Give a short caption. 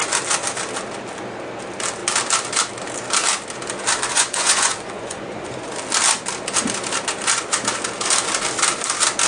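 Rubik's cube being turned fast: rapid plastic clicking in bursts with short pauses between.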